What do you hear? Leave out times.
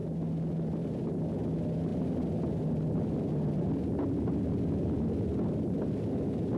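General Electric 75-ton diesel locomotive running as it approaches and passes, growing louder.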